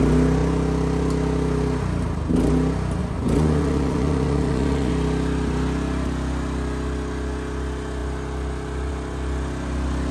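Gasoline Briggs & Stratton engine of an AGT QH12 mini excavator running steadily after starting. Its speed dips and recovers twice, about two and a half and three and a half seconds in, then holds even.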